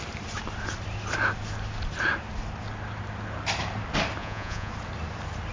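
Footsteps and small knocks as garbage is thrown into a bin, with two sharp clacks about three and a half seconds in, over a low steady hum.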